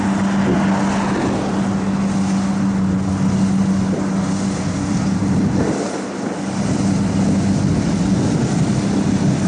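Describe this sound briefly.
Kubota DC70 rice combine harvester's diesel engine running steadily at a constant pitch, under a broad rushing mechanical noise.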